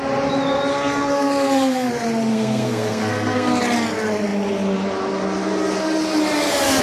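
Racing car engines running loud, several engine notes overlapping, their pitch falling slowly over several seconds.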